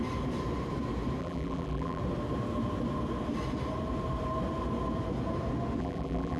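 Taiwan Railway EMU3000 electric multiple unit pulling out of the station and gathering speed. Its wheels rumble steadily under a steady high whine, and a second tone slowly rises in pitch from about halfway through as the train speeds up.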